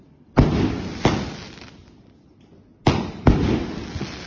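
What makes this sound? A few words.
fireworks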